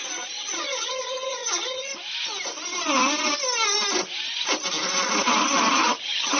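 Small electric angle grinder cutting through rusted nuts and studs. Its motor whine rises and falls in pitch over a hiss of grinding.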